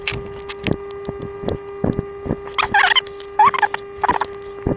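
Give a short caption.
Soldering wires onto a mains power switch: small scattered clicks and taps from handling the wires and iron.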